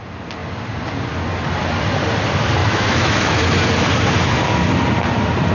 Porto, Calcada Serra - stray cat
city ambience on one of the streets of south Porto. cheering cry of visiting soccer fans reverberate among the houses. tram rattles on a bridge above. a cat comes along, demands to be pet.
Vila Nova de Gaia, Portugal, October 2013